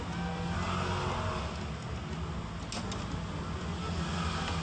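Steady low background rumble, like road traffic, with a sharp click about three seconds in as a screwdriver works on the TV's metal chassis.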